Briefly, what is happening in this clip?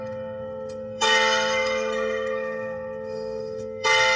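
Clock-tower bell tolling. A strike rings on from just before.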